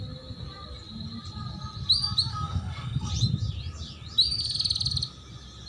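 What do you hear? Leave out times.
Female canary calling 'cuit cuit': short, sharp, sweeping chirps at irregular intervals.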